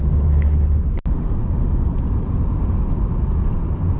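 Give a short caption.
Steady road and engine noise inside a moving car's cabin at highway speed, with a heavy low rumble.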